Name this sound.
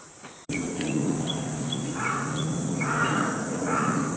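cicadas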